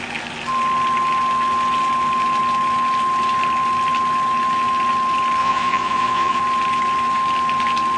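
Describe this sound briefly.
Weather-alert radio sounding an alert over steady heavy-rain hiss: three short beeps.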